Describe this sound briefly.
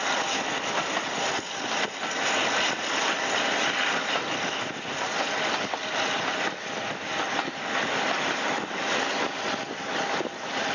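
A Class 52 'Western' diesel-hydraulic locomotive's twin Maybach diesel engines working steadily at the head of a moving train, heard from an open coach window, with rushing air and the clicking and rattle of the coach's wheels over the rail joints.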